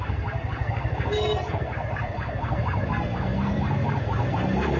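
Ambulance siren sounding close by in slow street traffic, a fast yelp rising and falling several times a second, over the low rumble of vehicle engines.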